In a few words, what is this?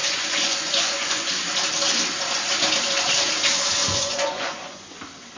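running water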